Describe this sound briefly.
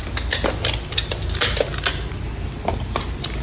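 Plastic magnetic building tiles clicking and clacking as they snap together and are picked out of their box, in irregular sharp clicks over a steady low hum.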